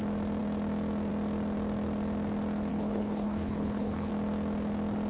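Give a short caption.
Triumph Scrambler 1200 XC's 1200 cc parallel-twin engine running at a steady cruise on the motorway. It holds one unchanging engine note with a low rush underneath.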